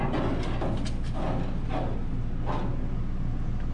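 A baking tray slid onto the wire rack of a countertop toaster oven and the oven door closed: a handful of short metal clatters and knocks over a steady low hum.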